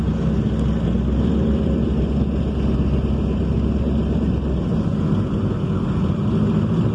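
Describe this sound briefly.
Hot rod coupe's engine running steadily at a slow idle as the car creeps along.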